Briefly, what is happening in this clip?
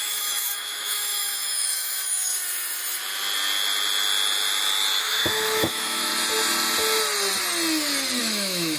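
Fairline handheld rotary tool (Dremel-type engraver) with a thin abrasive cut-off disc, whining at speed while it grinds through the metal body of a micro-USB charging connector on a tablet circuit board, with a harsh grinding hiss. The whine dips and wavers as the disc bites.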